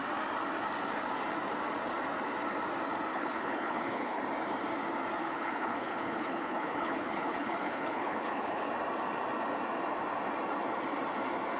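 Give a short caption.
Countertop blender running steadily at full speed, puréeing raw cashews with water and seasonings into a smooth liquid.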